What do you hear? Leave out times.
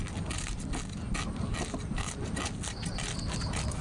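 Cleaver blade scraping the scales off a raw red fish on a wooden chopping board.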